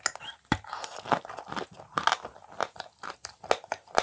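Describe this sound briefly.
Close-miked biting and chewing of crumbly shortbread cookies coated in a thick paste: a dense, irregular run of crisp crunches mixed with soft, wet mouth sounds.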